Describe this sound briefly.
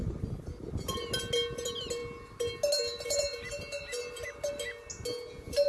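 Large metal cowbells on cows' collars clanking and ringing irregularly as the cows move and graze.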